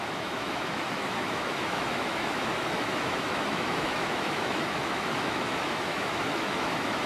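Fast, rocky stream rushing through white-water rapids around boulders, a steady, even rush of water.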